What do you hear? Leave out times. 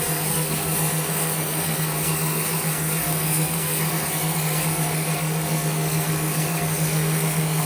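Multi-blade sawmill machine running steadily on its rail track, a continuous motor hum and machine noise.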